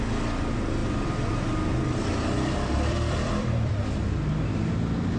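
Street traffic: a steady low rumble of vehicle engines, from a city bus right alongside and cars in the road.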